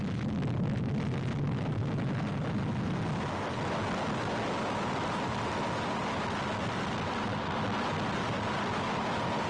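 Deep, loud rumble of the first hydrogen bomb explosion, starting abruptly just after the countdown reaches one and carrying on steadily. A faint steady high tone joins about three and a half seconds in.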